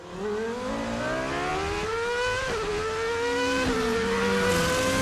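A car engine accelerating hard, its pitch climbing steadily and dipping briefly twice, about two and a half and four seconds in, as it shifts up a gear, then climbing again.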